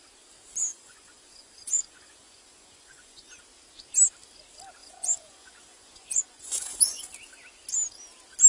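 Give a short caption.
Sooty-headed bulbul nestlings begging at the nest.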